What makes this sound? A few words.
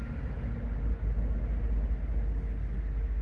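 ambient noise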